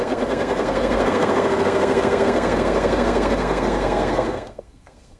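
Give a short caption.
Home sewing machine stitching steadily while quilting a curved arc along a ruler.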